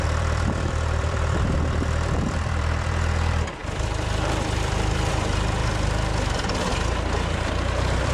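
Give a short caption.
The four-cylinder John Deere diesel engine of an Arrow HJ1250R concrete breaker running steadily as the machine is driven.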